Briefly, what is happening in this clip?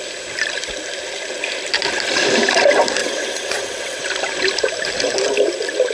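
Muffled underwater sound picked up by a submerged camera.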